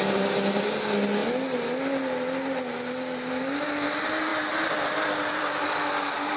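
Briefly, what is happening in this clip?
Diesel pickup truck under full load pulling a weight-transfer sled.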